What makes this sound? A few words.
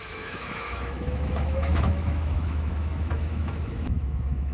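garbage truck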